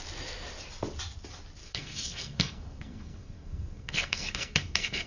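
Soft footsteps and rustling, then a rapid run of short clicks and scrapes in the last second and a half: chalk being tapped and drawn across a chalkboard.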